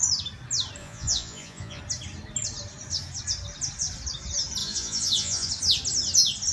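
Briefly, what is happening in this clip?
Saffron finch (canario criollo) singing.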